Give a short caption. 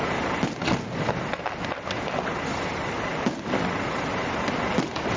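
Fireworks display: shells bursting in a dozen or so bangs at uneven intervals over a continuous noisy rumble.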